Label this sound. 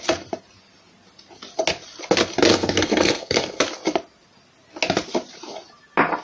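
whisk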